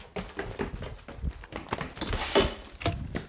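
A run of irregular knocks, thuds and clatter, like things being handled or bumped, that cuts off abruptly near the end.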